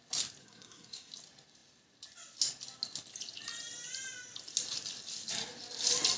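Hand mixing and squeezing soaked rice in its water in a steel pot: faint wet squelching and dripping with small clicks, getting louder over the last two seconds.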